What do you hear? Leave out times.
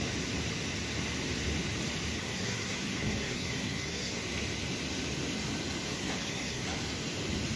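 Steady rain during a thunderstorm, an even hiss with no distinct drops, between rolls of thunder.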